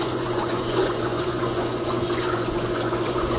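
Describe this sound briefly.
Soft water lapping and trickling as a small dog paddles across a swimming pool, over a steady low hum.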